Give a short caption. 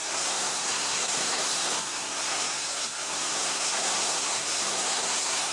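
Paddle wheels of the 1908 paddle steamer Schiller churning the water as the boat comes alongside the pier, a steady rushing splash that swells and eases.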